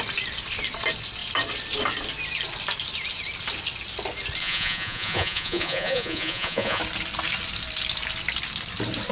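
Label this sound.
frying fish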